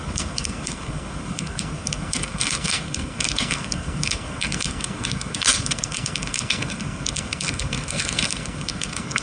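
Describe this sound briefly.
Plastic mirror cube being turned by hand.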